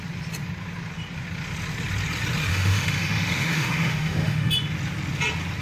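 Background road traffic: a steady low hum with a vehicle passing, loudest about three seconds in, and a few faint clicks near the end.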